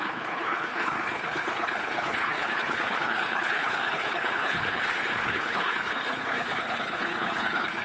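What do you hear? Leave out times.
Farm tractor's diesel engine running steadily while ploughing.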